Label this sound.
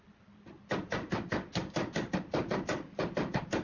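hammer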